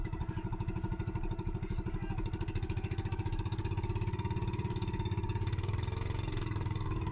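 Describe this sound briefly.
Engine of a motorised outrigger boat (bangka) running steadily under way.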